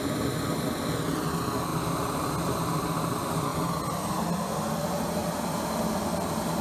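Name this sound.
burner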